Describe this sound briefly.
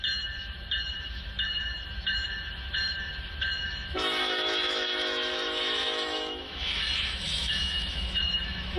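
Norfolk Southern freight train's locomotives rumbling past.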